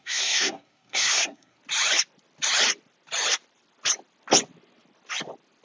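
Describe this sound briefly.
Paper towel wiped in quick rubbing strokes across freshly glued covering fabric on a plywood panel, taking off the excess glue as it soaks into the fabric. About a dozen separate strokes.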